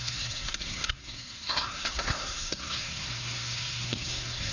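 Onion and garlic sautéing in hot oil in a pan, a steady sizzle, with a spatula clicking against the pan several times.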